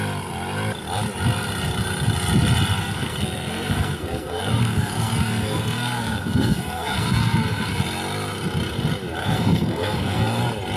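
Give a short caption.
Chainsaw engine running and revving up and down over and over as it cuts into the base of a dead tree.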